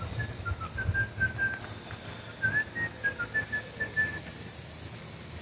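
A run of about a dozen short whistled notes, stepping up and down in pitch like a tune, that stops about four and a half seconds in. A steady high hiss comes in about three and a half seconds in.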